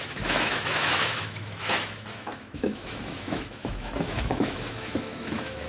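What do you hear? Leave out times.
Cardboard box and packing material rustling and scraping as a boxed football helmet is unpacked by hand.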